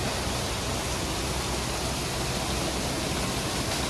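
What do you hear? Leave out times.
A nu-star Soft Touch Plus hydraulic-drive friction rollover car wash running: a steady rushing noise with a low hum.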